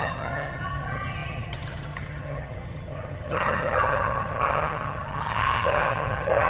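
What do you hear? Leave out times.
A dog barking and yipping in several bouts while running an agility course, over a steady low hum of a large hall.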